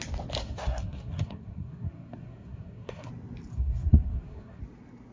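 Hands packing small items into a small coated-canvas handbag: soft rustling and sharp little clicks in the first second or so, then a few dull knocks about four seconds in.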